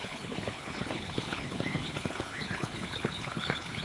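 Horse hoofbeats on grass: a quick, irregular run of dull thuds.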